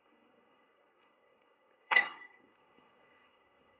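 An ice cube dropped into a tall glass tumbler, one sharp clink about two seconds in with the glass ringing briefly after it.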